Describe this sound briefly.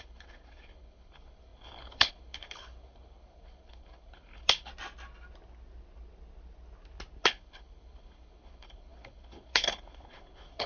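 Side cutters snipping components and their leads off an old circuit board: a series of sharp clicks at uneven intervals.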